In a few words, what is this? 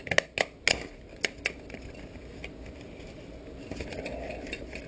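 plastic parts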